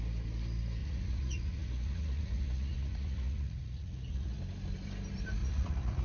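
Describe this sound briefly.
Diesel engine of heavy earthmoving machinery running steadily.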